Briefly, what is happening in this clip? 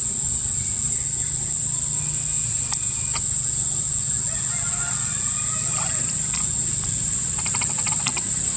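Outdoor ambience: a steady high insect drone over a low rumble.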